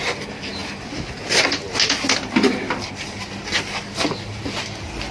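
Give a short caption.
Wire-mesh kennel door being handled: a few light clicks and knocks.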